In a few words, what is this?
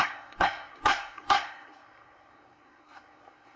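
woodworking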